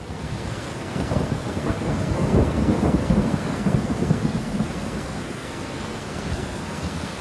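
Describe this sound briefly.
Heavy rain pouring.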